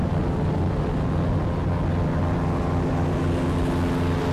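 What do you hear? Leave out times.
Airboat's engine and caged air propeller running loud and steady at cruising speed.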